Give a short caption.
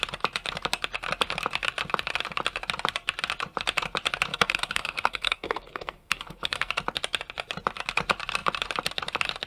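Fast, continuous typing on a custom 60% mechanical keyboard: brand-new, unlubed stock NovelKeys Cream linear switches on a brass plate in a foam-filled aluminium case, with Cherry-profile keycaps. Rapid keystrokes with a few brief pauses.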